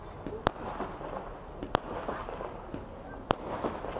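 Consumer fireworks bursting in the air: three sharp bangs about a second and a half apart.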